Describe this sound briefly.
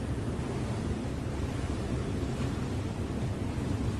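River motor ship under way: a steady low engine drone with water rushing past the hull.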